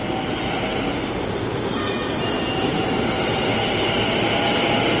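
Metro train running into an elevated station, a steady rail and running noise with a faint high whine, growing slightly louder as it nears.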